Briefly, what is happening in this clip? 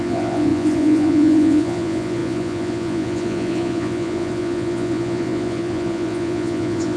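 A steady machine hum.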